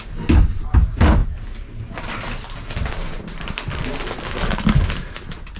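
Overhead cabinet door in a travel trailer being opened and shut, giving two sharp knocks about a second apart, the second louder.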